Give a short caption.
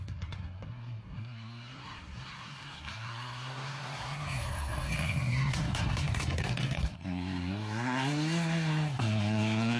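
Rally cars at full throttle on a stage, engine note climbing and dropping with gear changes as they approach.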